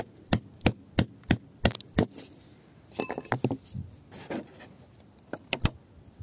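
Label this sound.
rod on rock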